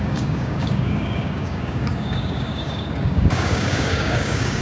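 Steady low rumble of vehicles running, with a sudden hiss starting about three and a half seconds in.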